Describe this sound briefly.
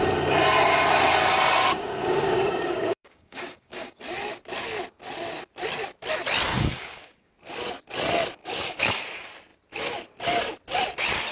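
Band saw cutting a wooden knife-handle scale, a steady dense blade noise.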